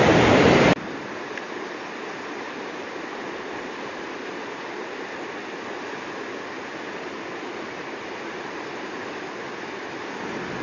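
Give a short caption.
A steady rush of a fast mountain river running over rocks.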